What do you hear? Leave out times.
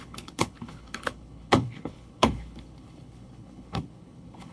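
Scattered light clicks and taps of trading cards in plastic holders being handled and set down on a table.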